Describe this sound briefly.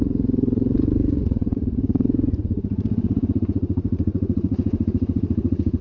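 Yamaha Grizzly 700 ATV's single-cylinder engine running loud and close under load as the quad wades through a shallow pond, the throttle opening and easing off several times, with a few short knocks.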